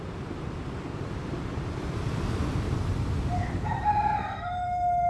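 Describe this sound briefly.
Surf washing on the beach.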